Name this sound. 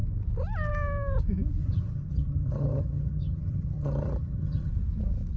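cat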